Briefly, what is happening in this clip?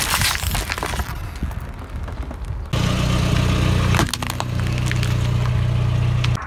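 A car tyre rolling over and crushing things.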